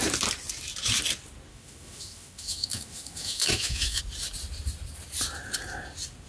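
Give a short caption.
Foil baseball-card pack wrapper being torn open and crinkled by hand in repeated bursts.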